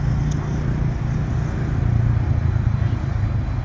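Wind buffeting the microphone, a steady, unevenly flickering low rumble.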